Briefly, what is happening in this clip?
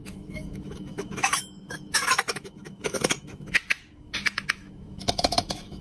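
Miniature toy cookware being unpacked and handled.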